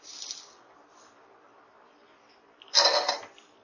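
Soldering at a workbench: a brief hiss about half a second in, then a louder, short metallic clatter about three seconds in as a tool or the flux tin is knocked against the bench.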